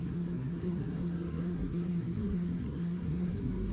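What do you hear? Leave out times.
Inline-four superbike engine with a full-system exhaust, running loudly at a steady idle with a couple of brief revs.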